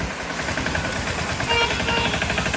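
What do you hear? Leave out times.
Mini tractor's small diesel engine running steadily as the tractor drives and turns at low speed.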